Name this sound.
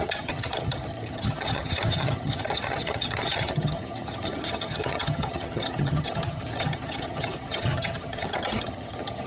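ratchet wrench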